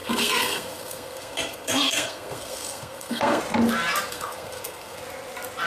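Kitchen utensils clinking and scraping against a pot or dishes in a few separate clatters, the sharpest about three seconds in.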